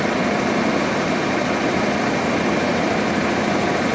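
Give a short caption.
JR 201 series electric commuter train standing at a platform, its onboard equipment running with a steady hum and faint whining tones.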